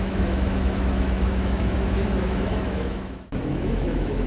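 Steady workshop machinery noise with a constant low hum. It fades and cuts out about three and a half seconds in, then comes back at much the same level.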